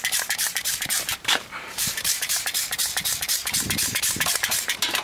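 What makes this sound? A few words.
spray bottle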